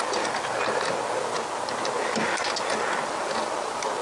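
Small metallic clicks and ticks in a few short clusters: pliers working the spring hose clips on the coolant hoses of a plastic header tank.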